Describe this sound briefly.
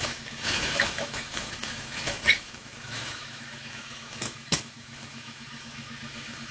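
Chopped cabbage sizzling as it sautés in a metal wok on a gas stove.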